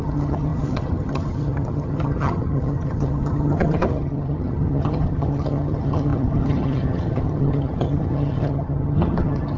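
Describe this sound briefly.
Steady low rumble of wind on the microphone and choppy water around a plastic sit-on-top kayak.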